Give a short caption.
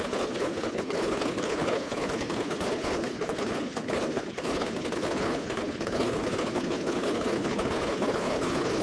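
Fireworks salute finale: an unbroken, very loud barrage of aerial salutes, the bangs following so fast that they run together into one continuous rattle.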